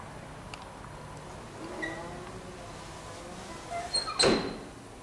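An old Otis elevator's sliding car door closing, followed by the swinging hall door shutting with a thud about four seconds in, over a steady low hum.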